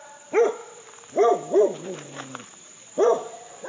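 A dog barking repeatedly: about five short barks at uneven intervals, the third trailing off in a low, falling drawn-out tone.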